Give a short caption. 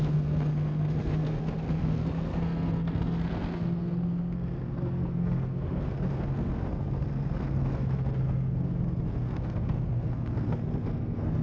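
Pure stock race car engine running hard around an oval, heard from a hood-mounted camera.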